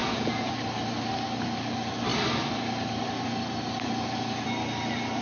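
Replica 4-4-0 steam locomotive standing with steam up: a steady hum with a faint constant whine, a short hiss of steam about two seconds in, and a single sharp click about three and a half seconds in.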